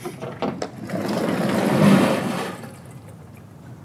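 Sliding chalkboard panel being pushed up in its frame: a few light knocks, then a rumbling slide that swells and dies away over about two seconds.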